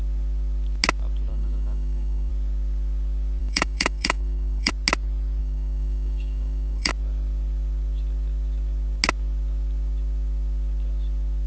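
Computer mouse clicking, eight single sharp clicks spread unevenly, with a quick run of five between about four and five seconds in, over a steady low electrical hum.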